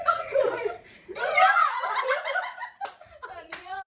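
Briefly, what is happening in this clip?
A small group laughing and chattering together.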